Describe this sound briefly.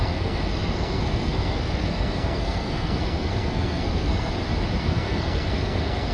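Semi-truck driving steadily at highway speed, heard inside the cab: an even, low diesel engine drone mixed with road noise.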